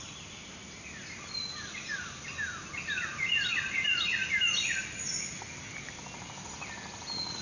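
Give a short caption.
Songbirds singing in the woods after rain.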